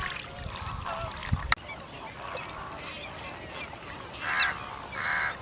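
A flock of waterbirds keeps up a goose-like honking chatter, with two louder honks about four and five seconds in. A thin steady high-pitched tone runs underneath.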